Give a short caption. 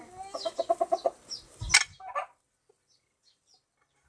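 Chickens clucking in quick runs of short notes, with a few drawn-out squawks among them.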